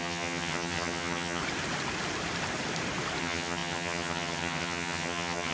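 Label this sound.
water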